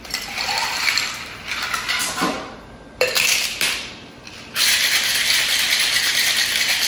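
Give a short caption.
Ice clattering into a Boston shaker with some knocks of tin and glass as it is closed.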